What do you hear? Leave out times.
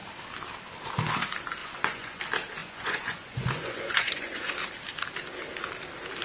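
Slime being kneaded and squeezed by hand, giving faint, irregular wet crackles and small clicking pops.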